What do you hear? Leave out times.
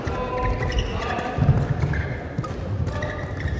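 Badminton rally: rackets striking a shuttlecock again and again, sharp hits scattered through the rally, over faint voices in the hall.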